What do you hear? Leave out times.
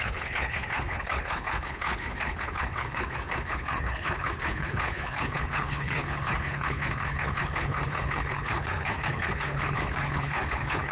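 Large turbocharged engine swapped into a modified 500-plus-horsepower Ford 8N tractor, idling steadily through short open exhaust stacks with a fast, even pulse.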